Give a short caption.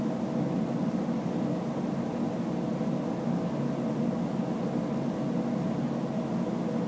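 Steady background hum and hiss of a room, even throughout, with no Geiger clicks to be heard.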